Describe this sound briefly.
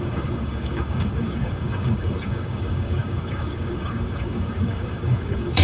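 Soft wet clicks and squelches as thick chili curry is poured from a glass bowl onto rice on a steel plate.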